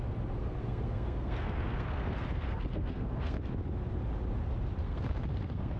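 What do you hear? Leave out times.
Motorcycle engine running at a steady cruise, with heavy wind buffeting on the microphone that swells in gusts.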